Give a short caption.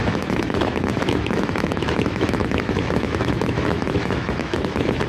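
Aerial fireworks display: a dense, unbroken barrage of rapid crackles and bangs from many shells bursting at once.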